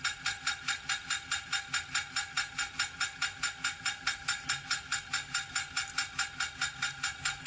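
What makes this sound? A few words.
crossing bell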